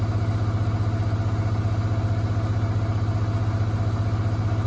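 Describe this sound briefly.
Front-loading washing machine drum spinning with a steady, even hum.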